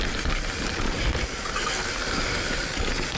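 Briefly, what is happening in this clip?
Full-suspension mountain bike rolling down a rough dirt trail: continuous clattering and rattling from the chain, frame and suspension, with ticking from the rear hub and tyre noise.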